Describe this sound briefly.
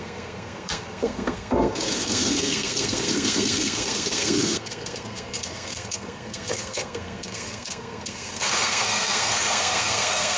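Kitchen work: water from a tap running and being poured into a stainless steel bowl, with scattered clicks and knocks of utensils and containers.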